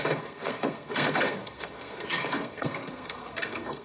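Hand ratchet wrench with a socket extension clicking and clinking in short, irregular bursts as it works a bolt.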